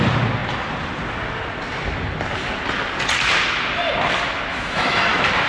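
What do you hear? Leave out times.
Hockey rink noise.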